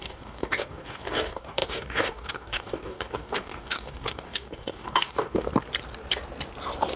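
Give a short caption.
Close-up eating sounds of pork on the bone: a steady run of wet biting and chewing clicks with small crunches.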